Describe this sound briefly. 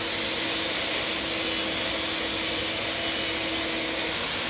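Angle grinder with a diamond cup wheel grinding the surface of a concrete wall, its shroud's vacuum dust extractor running. The two make a loud, steady whine at an even pitch.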